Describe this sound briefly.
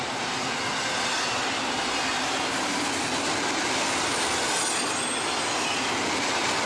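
Double-stack intermodal freight cars rolling steadily past at close range: a continuous rumble and clatter of steel wheels on rail, with faint, thin wheel squeals here and there.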